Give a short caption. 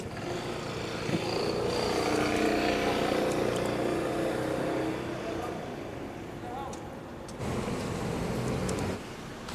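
City street noise.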